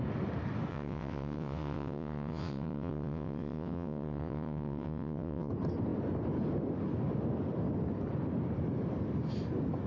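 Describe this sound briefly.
Wind buffeting the microphone of a camera carried on a moving bicycle: a loud, steady, rushing rumble.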